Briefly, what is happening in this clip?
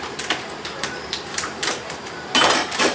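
Kitchen utensil sounds: irregular sharp clicks and light knocks of cooking work at the counter.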